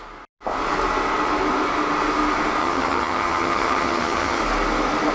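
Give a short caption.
Cecotec Conga 1290 robot vacuum running, a steady whirring hum of its suction fan and brushes as it sweeps scattered rice off a wooden floor.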